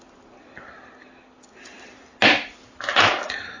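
Small metal pocket items handled on a wooden tabletop: a sharp clack about two and a half seconds in, then a short clattering rattle just after.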